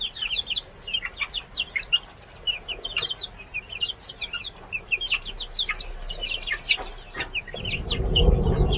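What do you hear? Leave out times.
A flock of month-old chicks peeping, with many short, high cheeps overlapping.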